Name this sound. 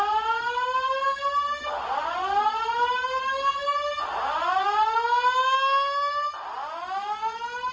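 fire alarm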